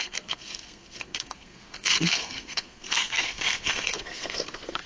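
A pointed tool scraping and picking at wet, gravelly mud: a run of small clicks and gritty scratches, with louder scrapes about two seconds in and again about three seconds in.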